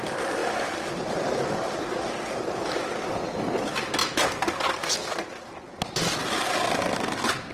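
Skateboard wheels rolling on smooth tiled pavement, with several sharp clacks of the board popping and landing in the second half.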